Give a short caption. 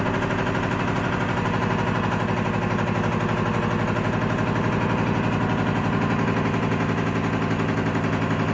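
Home-built rhombic-drive Stirling engine running steadily with a fast, even mechanical clatter.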